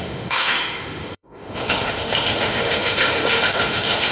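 A sharp metal clink with a short ring about half a second in. Then a wooden dal masher spun between the palms in a steel pressure cooker of cooked lentils, rattling against the pot in a rapid, uneven run of ticks as the dal is mashed.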